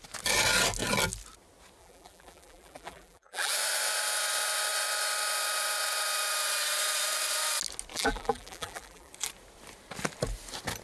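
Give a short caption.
Woodworking on a log: rhythmic saw strokes scraping through the wood.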